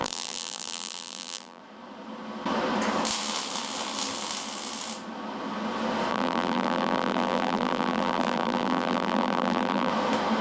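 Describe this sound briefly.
Metalworking in a workshop: short bursts of MIG welding crackle and hiss, with a steady mechanical whir between them.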